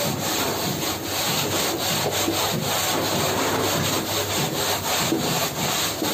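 A whiteboard duster rubbing back and forth across a whiteboard in quick repeated strokes, erasing it; faint.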